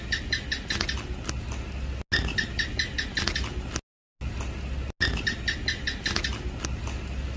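House gecko (Hemidactylus) chirping: a series of short, dry clicking chirps over a steady low hum, broken by a few brief silent gaps.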